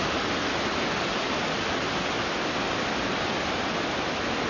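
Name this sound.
wind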